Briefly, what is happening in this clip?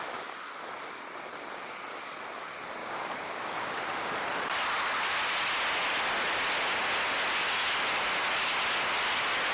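Wind rushing over the microphone of a body-worn action camera while snowkiting.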